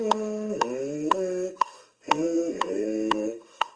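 Lips buzzing a brass-instrument mouthpiece on its own: a long held note that bends lower about a second in, then after a short break a second phrase sliding down in pitch, with a new note starting at the very end. A metronome clicks steadily under it, twice a second (120 beats a minute).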